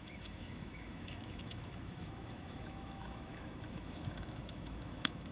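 Small metal clicks and taps from handling a home-built 6x9 medium format roll-film camera as its hinged back is swung shut and latched, with one sharper click near the end. A steady low rumble runs underneath.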